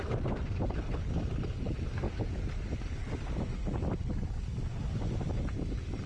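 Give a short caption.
Wind buffeting the helmet- or chest-mounted action camera's microphone during a fast mountain bike descent on a dirt trail, with tyre noise on the dirt and scattered knocks and rattles from the bike over bumps.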